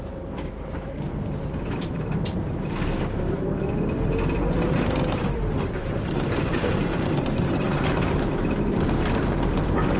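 City route bus engine running and pulling away, heard from inside the cabin. It grows louder as the bus gathers speed. A whine rises, dips about five seconds in and rises again, with small rattles and clicks from the cabin.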